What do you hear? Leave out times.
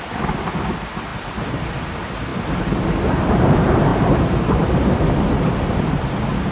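Ambient rain-and-thunder soundscape: steady rain hiss with long low rolls of thunder.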